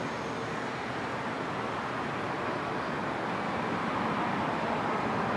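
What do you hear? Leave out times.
Jet noise from a Boeing 787-9 landing and rolling out on the runway.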